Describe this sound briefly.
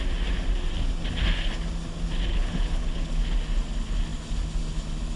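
Personal watercraft engine running steadily at cruising speed.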